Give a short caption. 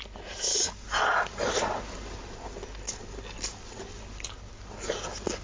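Close-up eating sounds of a person eating spicy beef and rice by hand: wet chewing and small mouth clicks throughout.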